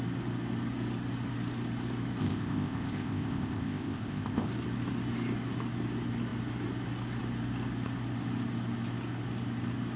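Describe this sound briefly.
Domestic cat purring continuously, a faint, steady low purr. Two brief clicks break in along the way.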